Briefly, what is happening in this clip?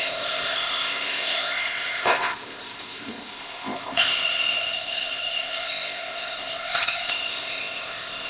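Combination woodworking machine running: its planer cutter head shaves rough boards as they feed through. A steady motor whine sits under the rasping of cutting wood. The sound breaks off and starts again several times.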